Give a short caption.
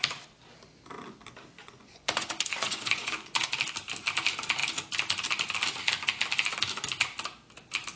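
Rapid typing on a computer keyboard: a dense run of key clicks broken by short pauses.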